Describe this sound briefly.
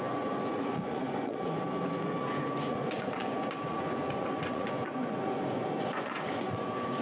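Steady hum and hiss of background machinery in a large hall, with a faint steady high tone and scattered light clicks and knocks.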